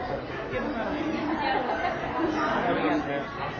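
Many people talking at once: overlapping, indistinct chatter.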